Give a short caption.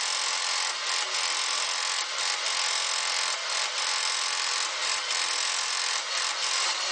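Motorized Super Explorer toy robot whirring and grinding through its plastic gears as it walks.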